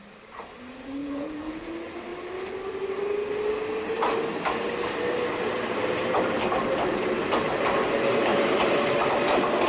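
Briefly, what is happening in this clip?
Ichibata Electric Railway 3000 series electric train (ex-Nankai 21000 series) pulling away and accelerating past.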